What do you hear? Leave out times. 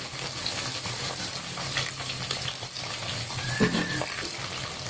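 Sliced onions sizzling and crackling in hot oil and ghee in a steel pressure pan as they are tipped in, a steady hiss dotted with small pops.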